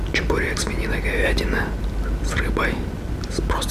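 A man whispering, with several short sharp clicks between the words.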